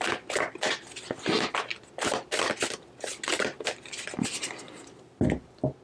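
A deck of oracle cards being shuffled by hand, a quick irregular run of card flicks and riffles that softens to a rustle, then two dull knocks as the deck is set down on the table near the end.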